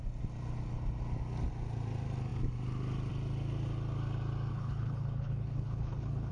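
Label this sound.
engine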